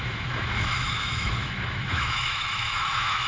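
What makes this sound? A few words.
wind noise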